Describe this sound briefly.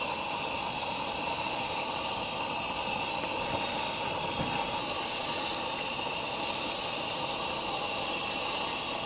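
Steady hiss of a gas camp-stove burner under a takoyaki plate, with the batter sizzling on the hot plate and a couple of light taps.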